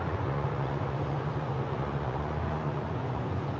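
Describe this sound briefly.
Steady low rumble with a hiss over it: continuous outdoor background noise with no separate events.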